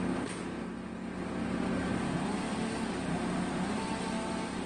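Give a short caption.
Petrol garden branch chipper-shredder running steadily while leafy branches are fed into its hopper.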